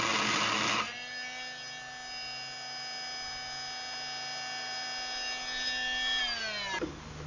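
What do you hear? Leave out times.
Oscillating multi-tool cutting at a rivet in the van's underbody panel.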